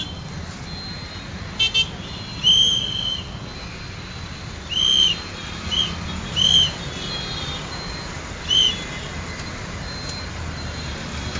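A traffic whistle blown in about seven short, high blasts, scattered irregularly, over the steady rumble of passing traffic.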